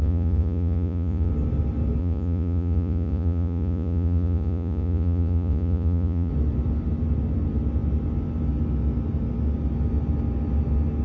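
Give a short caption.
Jet airliner cabin noise during the climb: a loud, steady low rumble of airflow and engines, with an even hum from the wing-mounted turbofan engines running at climb power.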